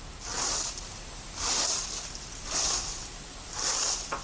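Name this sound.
rake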